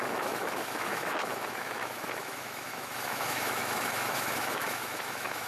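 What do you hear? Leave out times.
Motorcycle engine running steadily while riding on the road.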